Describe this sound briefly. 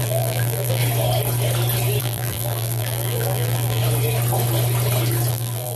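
Water in a glass-cylinder vortex fountain, swirling down a funnel-shaped whirlpool and draining into the barrel beneath.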